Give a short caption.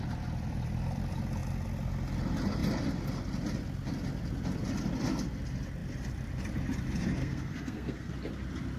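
Diesel engines of tractors and a JCB backhoe loader running steadily. The engine note shifts pitch a few times.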